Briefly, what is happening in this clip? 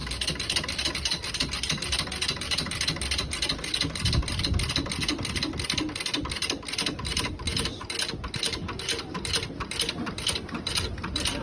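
Coconut milk press being worked.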